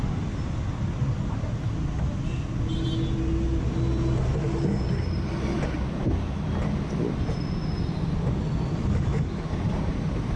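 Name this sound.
road traffic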